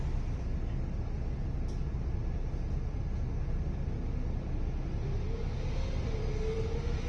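City bus engine running at idle, a steady low rumble heard from inside the bus. About four and a half seconds in, a rising whine joins it as the bus creeps forward in the traffic queue. There is a sharp click right at the start.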